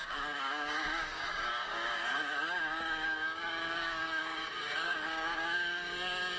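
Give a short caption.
Racing moped's small two-stroke engine running hard, its pitch rising and falling as the rider opens and closes the throttle and changes gear, heard from the rider's helmet with wind rushing over the microphone.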